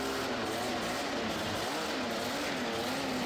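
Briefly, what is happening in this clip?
Two-stroke engine of a Can-Am Maverick X3 side-by-side running.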